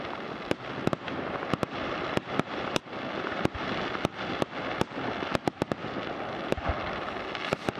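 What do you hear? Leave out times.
Aerial fireworks display.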